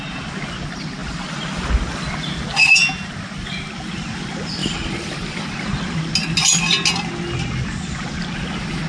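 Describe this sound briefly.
A metal camping pot on a small canister gas stove clinks and knocks several times.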